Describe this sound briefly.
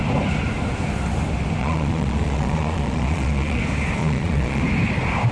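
Inside a carriage of an NS ICMm electric multiple unit under way: a steady low rumble of wheels on rail with a hiss over it, and a higher band of noise that swells and fades.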